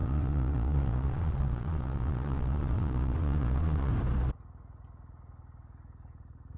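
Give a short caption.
Kawasaki W650 air-cooled parallel-twin engine pulling away and accelerating through the gears, its pitch climbing and dipping at each shift while wind rush grows with speed.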